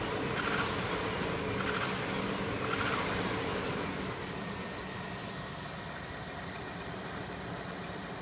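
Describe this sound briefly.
A GMC 5.7 L Vortec small-block V8 idling shortly after a cold start, with a loud, fast tick-knock running through it: pretty noisy. This is the cold-engine noise that fades as the engine warms, which the owner takes for piston slap, though some would call it rocker or lifter noise.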